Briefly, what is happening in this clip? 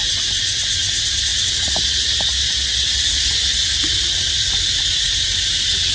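A steady, high-pitched chorus of insects, droning without a break, over a low rumble on the microphone.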